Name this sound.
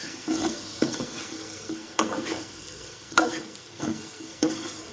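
ladle stirring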